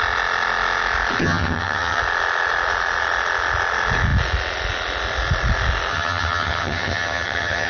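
Wahl KM2 electric animal clippers with a #40 surgical blade running with a steady buzz as they shear a long-haired Persian cat's coat, with a few short dull bumps along the way.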